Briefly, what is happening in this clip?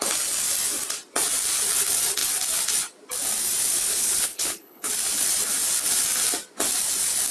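Stick-welding arc from a mini 250 inverter welder burning a 2.5 mm electrode on a steel plate.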